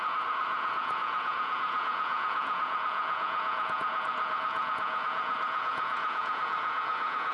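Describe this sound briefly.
Model train running along its track, heard up close from a camera riding on the train: a steady, loud high-pitched whine.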